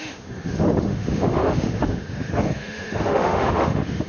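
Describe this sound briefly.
Engine of an HPI Savage XL radio-controlled monster truck revving up and down as it drives, with a buzzing tone.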